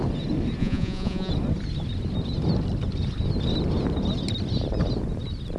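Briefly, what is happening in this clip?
Wind buffeting the microphone over the rumble of open-water chop against a kayak's hull, with a few sharp clicks from handling the rod and reel.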